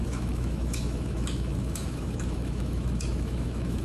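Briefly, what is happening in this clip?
Close-up eating sounds: wet chewing with scattered short clicks of chopsticks against a plate, over a steady low hum.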